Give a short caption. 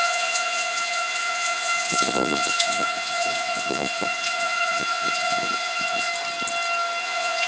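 Outdoor tornado warning siren sounding a steady two-tone wail.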